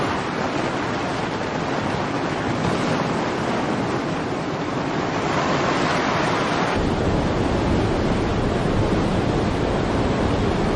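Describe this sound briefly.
Rushing floodwater.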